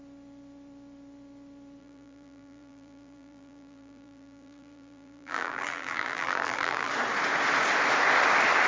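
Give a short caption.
Audience applauding.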